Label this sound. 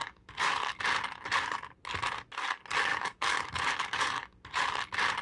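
rattling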